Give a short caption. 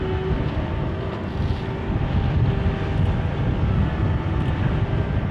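Steady drone of a heavy diesel engine, with held tones over a low, uneven rumble of wind on the microphone.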